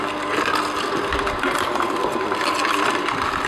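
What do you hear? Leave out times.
Omega Juice Cube 300S horizontal slow juicer running with a steady hum while its auger crushes beet strips, with frequent irregular cracks and snaps as the pieces break up. The pulp regulator is set to maximum back pressure.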